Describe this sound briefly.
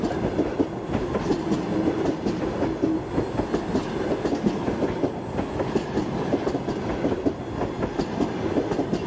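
Passenger coaches passing close by at speed: a steady loud rush of wheels on the rails, with many sharp clicks as the wheels run over the rail joints.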